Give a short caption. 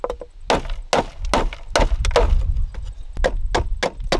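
Large knife shaving a strip of bamboo held against a wooden log, in quick repeated strokes.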